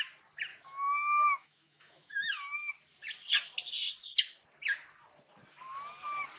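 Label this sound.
animal calls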